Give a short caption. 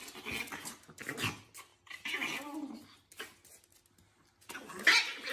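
Chihuahua growling in three rough bursts while guarding a piece of fruit from a cat.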